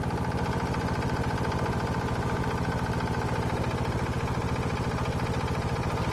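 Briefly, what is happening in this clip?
Yanmar YC90-G walk-behind tiller's 9-horsepower diesel engine running steadily.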